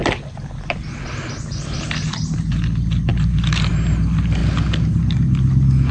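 Small plastic clicks and crinkling as a hand rummages through a plastic tackle box of jigs and a plastic bag. A loud, steady low rumble starts about two and a half seconds in and cuts off near the end.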